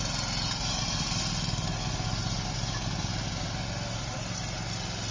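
Ittaly 9 hp power weeder's 177F single-cylinder four-stroke petrol engine running steadily under load as its rotary tines till the soil.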